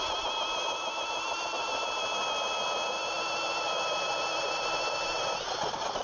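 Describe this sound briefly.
Ridgid Octane cordless drill driving an ice auger through lake ice: a loud, steady motor-and-gear whine.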